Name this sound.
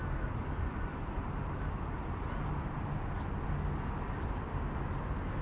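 outdoor ambience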